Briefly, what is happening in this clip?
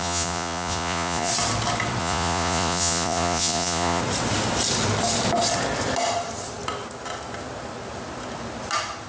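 Handling sounds of a rubber gasket being pressed by gloved hands into the groove of a plastic pool-pump seal plate: scattered light clicks and knocks, with a faint steady low hum underneath.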